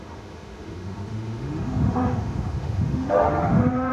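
Cow mooing: a shorter call about two seconds in, then a long, loud moo starting about three seconds in.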